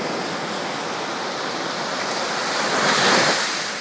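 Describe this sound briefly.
Mediterranean surf washing in and out at the water's edge: a steady rush that swells with each incoming wave.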